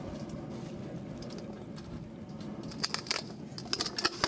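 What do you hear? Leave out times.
A hand mixing minced mutton, spice powders and chopped shallots in a steel bowl.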